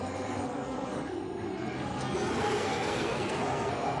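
Roller coaster train of mine-cart-style cars rolling on its track out of the station, a steady rolling rumble, with riders' and bystanders' voices mixed in.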